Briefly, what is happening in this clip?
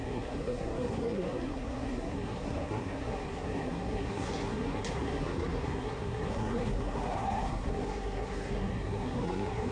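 Taiwan Railways EMU800 electric multiple unit heard from inside the passenger car while running at speed: a steady rumble of wheels on rail, with a few sharp clicks now and then.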